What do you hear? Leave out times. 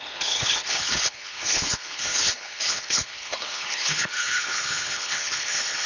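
Angle grinder with a thin cutting disc cutting into the steel of a knife blank, its whine wavering up and down in pitch as the disc bites the metal.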